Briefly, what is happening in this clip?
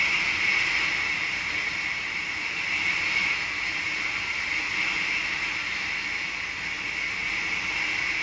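Steady running noise inside the cab of a VIRM double-deck electric train under way.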